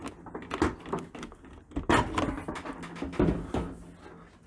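Stainless steel front door panel of a Bosch dishwasher being pulled off by hand: a run of clicks, knocks and scrapes of sheet metal and plastic as it comes free, the loudest knocks about a second in, two seconds in and three and a half seconds in.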